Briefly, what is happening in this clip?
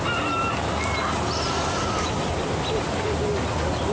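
Kittens mewing.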